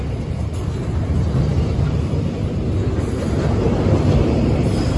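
Freight train of box wagons rolling past close by: a steady rumble of steel wheels on the rails, growing gradually louder.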